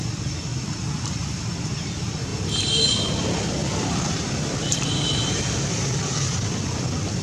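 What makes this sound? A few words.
engine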